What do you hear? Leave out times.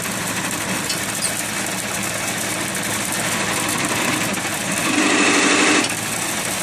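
Farmall tractor engine running steadily as it drives an antique burr mill grinding soybeans, with the mill's mechanical rattle and vibration.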